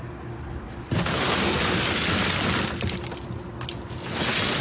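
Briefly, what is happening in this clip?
Construction debris in a dumpster, broken drywall and plastic scraps, being disturbed: two sudden spells of crunching, rattling noise.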